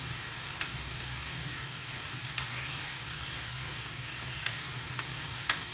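Bean sprouts and pork sizzling in a frying pan as they are stirred with chopsticks, which click sharply against the pan about six times at uneven intervals, over a steady hiss and low hum.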